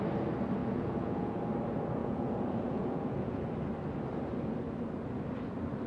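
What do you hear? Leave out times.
Boeing 787-8 Dreamliner's Rolls-Royce Trent 1000 turbofans at take-off climb thrust: a steady jet rumble that slowly fades as the airliner climbs away.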